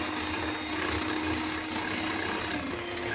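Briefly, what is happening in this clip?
Electric hand mixer running, its beaters whipping chilled whipping cream in a glass bowl: a steady motor hum over the whir of the beaters.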